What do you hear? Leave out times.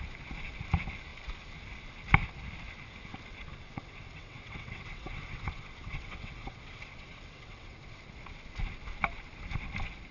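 Mountain bike descending a dirt singletrack: a steady low rumble of tyres rolling over dirt and wind on the microphone, broken by frequent sharp clicks and rattles from the bike jolting over bumps.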